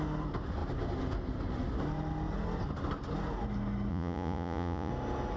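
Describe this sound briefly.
Volvo rally car engine running hard on a gravel stage.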